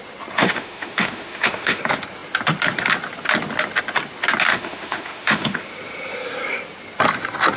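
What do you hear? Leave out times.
Model railway rolling stock running on the layout: small wheels clicking over the rail joints and pointwork in irregular runs of ticks.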